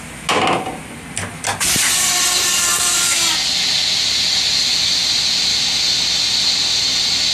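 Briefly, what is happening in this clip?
Commuter-railcar restroom sink unit: water runs from the sensor faucet.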